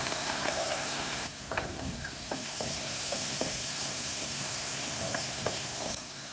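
Masala vadai deep-frying in hot groundnut oil: a steady sizzle with scattered small pops and crackles as they are lifted on a slotted steel ladle. One sharp clink comes near the end.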